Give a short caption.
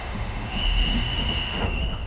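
Pneumatic doors of a JR Central 373 series electric train closing at a station stop. A hiss of air with a short high tone comes first.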